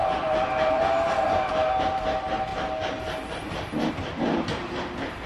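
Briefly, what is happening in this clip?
O scale model passenger cars rolling past, their wheels clicking steadily over the track joints.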